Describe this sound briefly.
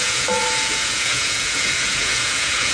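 Minced beef frying with onion, garlic and spices in a nonstick pan, sizzling steadily as it is stirred with a spatula.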